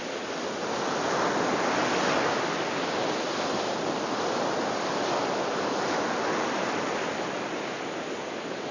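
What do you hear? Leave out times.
Gulf of Mexico surf breaking and washing up on a sandy beach.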